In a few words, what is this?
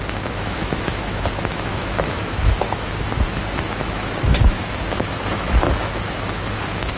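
clicks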